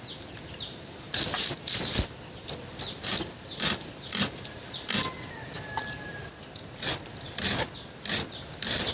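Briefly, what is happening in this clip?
A knife blade peeling and slicing small red onions by hand.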